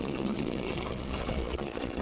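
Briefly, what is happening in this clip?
Mountain bike clattering and rattling continuously over a rough, rocky dirt trail, with wind rushing over the action camera's microphone.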